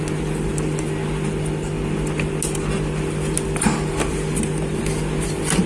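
Steady low hum with a few faint, scattered ticks and light clicks.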